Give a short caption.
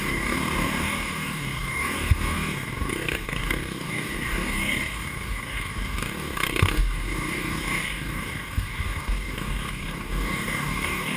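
Onboard dirt bike engine revving up and down while riding a rough trail, with a few sharp knocks from the bike jolting over bumps.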